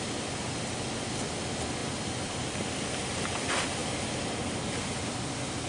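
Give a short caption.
Air handler's blower running with the access panel off: a steady rush of air over a low hum.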